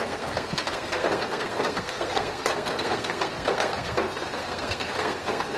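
Rain falling steadily, heard faintly as an even patter of drops.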